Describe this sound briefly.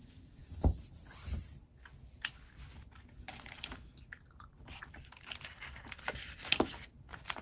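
Close-up chewing and crunching of a thin chocolate egg shell.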